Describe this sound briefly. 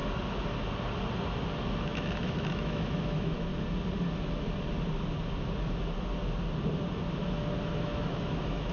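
Proto-Vest car wash dryers blowing, heard from inside the car: a loud, steady rush of air with a faint steady whine.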